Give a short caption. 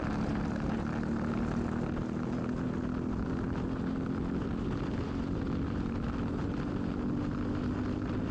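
Briggs & Stratton LO206 four-stroke single-cylinder kart engine running at race pace, heard onboard.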